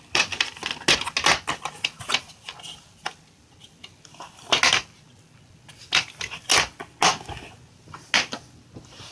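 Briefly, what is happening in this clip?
Plastic DVD cases being handled: irregular clicks and snaps as cases are turned over and a case is opened, with some rustling in between.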